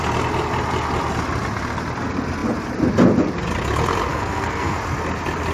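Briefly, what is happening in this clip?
Diesel tractor engine running steadily while hauling a trolley heaped with soil.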